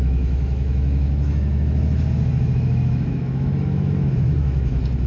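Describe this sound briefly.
Double-decker bus engine heard from inside the lower deck, running under load as the bus drives and accelerates. The low engine note shifts at gear changes, and a faint rising whine comes through as it picks up speed.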